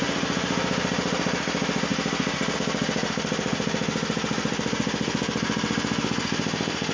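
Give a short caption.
Converted Honda GX200 single-cylinder four-stroke engine on a homemade paramotor frame, running steadily at low speed.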